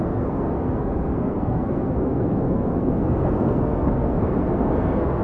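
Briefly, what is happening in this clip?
Steady low rushing wind noise with no distinct events, the sound of a snowy blizzard.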